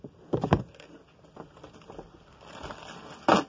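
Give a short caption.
Plastic cosmetics bottles and packaging being handled in a cardboard box.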